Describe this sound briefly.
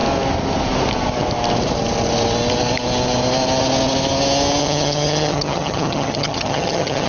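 Rotax DD2 125 cc two-stroke kart engine heard onboard, its pitch climbing on each straight and falling as the kart slows for corners, over and over.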